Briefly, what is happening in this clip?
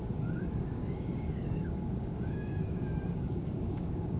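Steady low drone of engine and airflow noise inside the cabin of an Airbus A330 airliner in flight.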